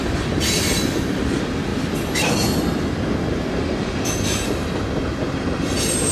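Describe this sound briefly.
Freight cars of a mixed-freight manifest train rolling past with a steady rumble of wheels on rail.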